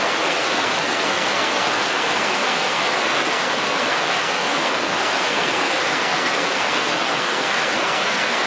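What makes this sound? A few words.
stream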